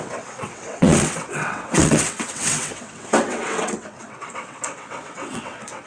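Heavy breathing and grunts of people straining to lift a heavy 70-inch flat-screen TV, with three loud exhalations about one, two and three and a half seconds in.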